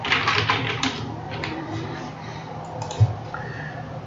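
Computer keyboard typed in a quick run of soft key clicks during the first second, then a few single clicks about one and a half and three seconds in.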